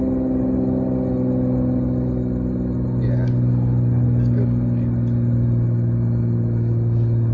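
Steady low hum of a running machine, made of several held tones, with a few faint clicks about halfway through.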